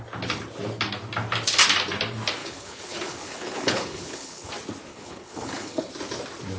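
Carrom striker flicked across the board, clacking against the carrom men: a run of sharp clicks, the loudest about one and a half seconds in, and another click about three and a half seconds in.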